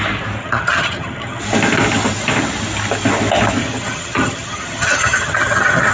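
Wooden spatula stirring sugar into wet cracked-wheat mixture in an aluminium pressure cooker, with irregular scrapes and knocks against the pot.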